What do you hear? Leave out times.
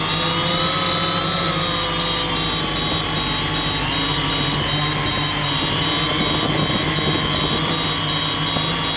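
Octocopter's electric motors and propellers whining steadily as it flies, several tones drifting up and down in pitch with the throttle, with a steady high whine over them. One of the motors is failing, and the uploader puts the noise down to that failing motor.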